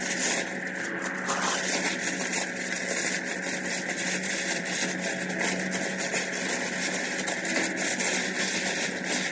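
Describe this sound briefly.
Plastic masking sheeting and masking paper being peeled off a freshly painted car body and crumpled up, with masking tape tearing away.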